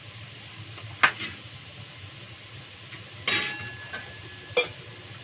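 Metal kitchenware (bowls, plates and a spoon) clinking and knocking together in a few separate strikes; the loudest, about three and a half seconds in, rings on briefly.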